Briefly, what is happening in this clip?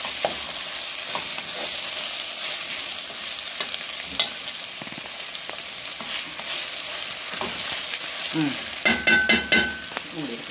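Chopped okra, potato and onion sizzling in oil in a stainless steel pan while a wooden spatula stirs them, with small scraping clicks.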